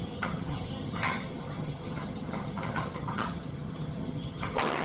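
A socket wrench snugging bolts into a wooden bed frame: faint scattered clicks, then one short loud clatter near the end.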